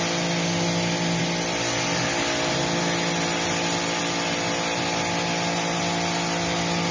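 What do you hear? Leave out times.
WAP Combate 2600 electric pressure washer running steadily, its induction motor and pump giving a steady hum under the hiss of the high-pressure water jet striking a concrete floor.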